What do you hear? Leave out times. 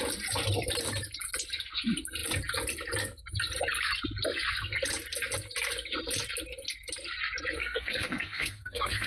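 Grey liquid pouring out of the cells of an upturned lead-acid car battery into a plastic trash can.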